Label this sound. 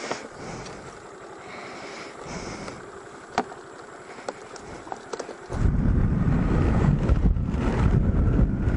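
wind noise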